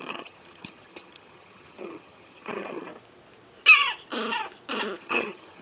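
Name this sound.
puppy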